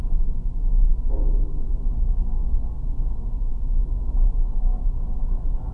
abandoned metallic tower with lamp. geophone recording - low frequencies
14 August 2022, 18:10